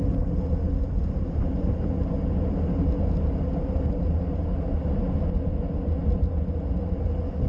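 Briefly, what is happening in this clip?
Wind buffeting the microphone of a handlebar-mounted action camera on a fast bicycle descent, a heavy steady rumble, with tyre noise on the tarmac underneath.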